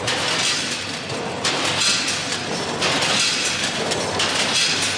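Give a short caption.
Multihead combination weigher running: hard pieces of product clatter across its feed pans and through its hoppers with many sharp clicks and rattles, in repeating surges as the hoppers fill and dump.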